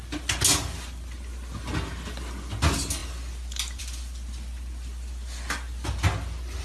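A few short clunks and knocks from a front-loading laundry machine and laundry being handled, over a steady low hum.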